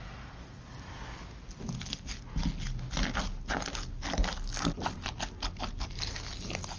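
Wire potato masher pressing butter into soft boiled potatoes in a glass bowl. Starting about two seconds in there is a quick run of short, wet, squishy mashing strokes, about three a second.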